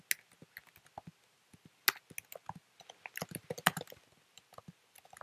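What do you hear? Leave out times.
Typing on a computer keyboard.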